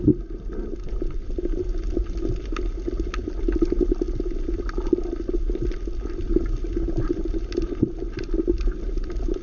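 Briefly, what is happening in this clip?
Underwater ambience picked up by a camera in its waterproof housing: a steady, muffled water rush with scattered clicks and crackles.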